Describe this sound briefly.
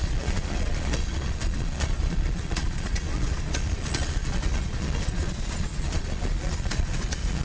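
Covered hopper cars of a long freight train rolling past close by: a steady low rumble of steel wheels on rail, with scattered clicks and clacks from the wheels.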